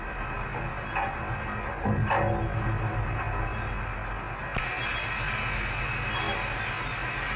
Ulu Pandan Bridge Sunset Way - Ulu Pandan walkway